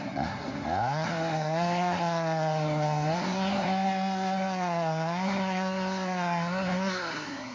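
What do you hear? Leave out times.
Shindaiwa 757 two-stroke chainsaw running steadily.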